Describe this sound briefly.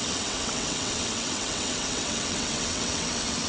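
Steady rushing machine noise with a low hum, unchanging throughout. The CNC router's gantry and head jogging in X, Y and Z at once are virtually silent beneath it.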